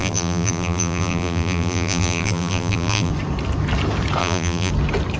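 Several kittens crunching dry kibble, with scattered sharp crunches and clicks.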